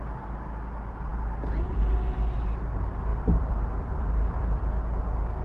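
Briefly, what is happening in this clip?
2007 Volkswagen Beetle Convertible's power-operated soft top running through its cycle.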